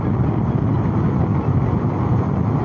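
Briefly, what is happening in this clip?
Steady rush of wind and road noise over the low hum of a moving vehicle, heard from on board as it travels along the road.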